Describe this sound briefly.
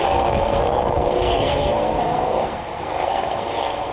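Traxxas RC car's motor whining as the car drives, rising slightly in pitch.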